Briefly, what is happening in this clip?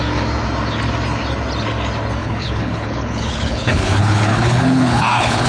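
Jet ski engines running at speed across the water, first a steady distant drone.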